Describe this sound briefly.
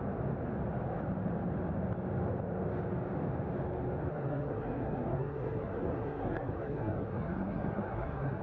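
Steady jet-aircraft engine noise at an airport apron, with faint whining tones that drift slowly in pitch.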